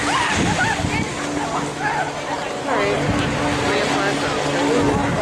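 Scattered chatter of many people on a beach, with surf in the background; a steady low hum from a motor comes in about two and a half seconds in.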